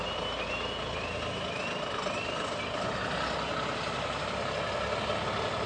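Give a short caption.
Scania P92M fire engine reversing with its diesel engine running.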